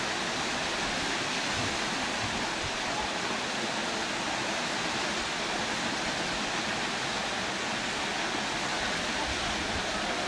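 Waterfall: a steady rush of water falling over rock.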